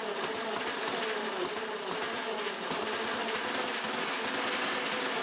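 A 1923 Briggs & Stratton Model PB single-cylinder air-cooled engine running, with rapid firing pulses and a pitch that wavers a little. The engine has barely been run since its restoration and is not yet running smoothly.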